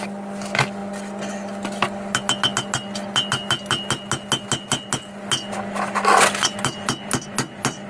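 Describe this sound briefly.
A hammer drives a chilled valve guide into a heated cast-iron BSA B31 cylinder head, the shrink-fit of new guides. There are a few single taps.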